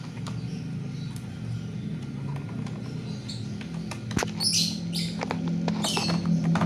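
Laptop battery pack being fitted into its plastic bay: a sharp plastic click about four and a half seconds in, then several short scraping rubs of plastic on plastic as it is slid into place, over a steady low hum.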